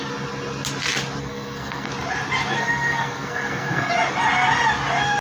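A rooster crowing, from about two seconds in until the sound cuts off suddenly near the end. A single sharp click comes about half a second in.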